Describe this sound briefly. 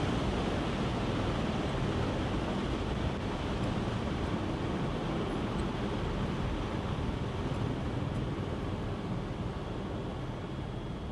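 MV-22B Osprey tiltrotor's rotors and engines heard from inside the cabin with the rear ramp open: a loud, steady rushing roar with a low rumble underneath, mixed with wind through the open ramp.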